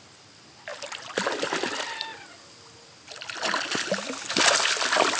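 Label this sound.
fish splashing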